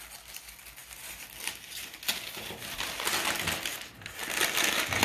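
Brown paper lunch bag rustling and crinkling as it is handled and pulled open, its cut paper strips rubbing together. A few scattered crinkles at first, then denser and louder rustling about halfway through.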